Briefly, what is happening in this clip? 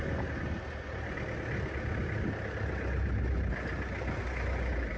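Mahindra MM540 jeep's engine running with road noise while driving, heard from inside the cab.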